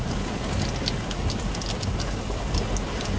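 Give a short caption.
Heavy rain falling on a car's roof and windscreen, heard from inside the cabin: a dense, steady patter with many sharp ticks of single drops striking the glass.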